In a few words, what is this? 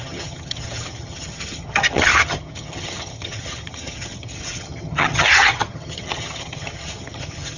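gym chalk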